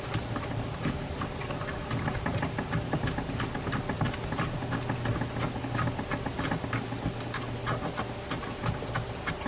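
Irregular small clicks and ticks, several a second, from a Daiwa Millionaire 4HM baitcasting reel as its handle shaft is tightened down, the handle held in place as a wrench.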